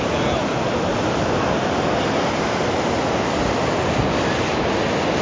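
Ocean surf breaking and washing up the beach, a steady rushing, with some wind on the microphone.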